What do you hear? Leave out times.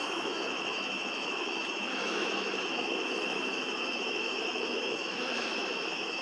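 Steady night chorus of crickets: a continuous high trill with no break.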